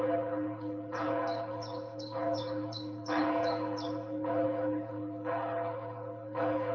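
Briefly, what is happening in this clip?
The Lullusglocke, a bronze church bell cast in 1038, swinging and ringing alone in its tower.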